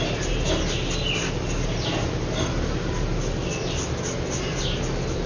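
A paintbrush stroking thick paint onto paper, a soft scratchy brushing repeated several times a second.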